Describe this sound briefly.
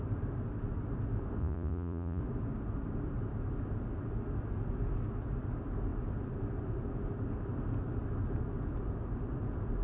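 2015 Hyundai i20 driving at a steady pace, heard from inside the cabin through a dashcam: a constant low rumble of engine and tyre road noise.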